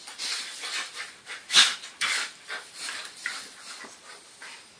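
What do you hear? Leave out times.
A Eurasier puppy and its mother play-wrestling on a tiled floor: a run of short scuffles and dog noises.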